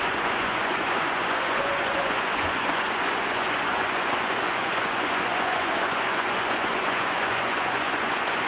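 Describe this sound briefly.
Large crowd applauding in a long standing ovation, a dense, steady clapping that holds at one level throughout.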